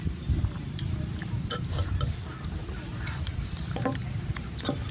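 Eating sounds: a spoon scraping and tapping against fruit, and bites into firm fruit, heard as scattered small clicks and taps, with a sharper tap about four seconds in. A steady low rumble sits underneath.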